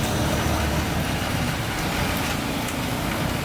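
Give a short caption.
Old green coolant draining from a Bajaj Pulsar NS200's cooling system in a thin stream, splashing steadily into a metal drip tray as the coolant is changed.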